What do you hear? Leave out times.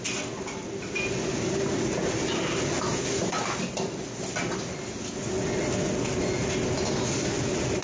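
A busy wok range: gas burners running with a steady noise under frequent clangs and scrapes of metal ladles against woks, and food sizzling in the pans.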